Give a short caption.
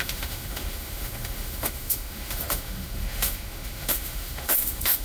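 A vehicle moving slowly along a rough dirt drive, heard from inside.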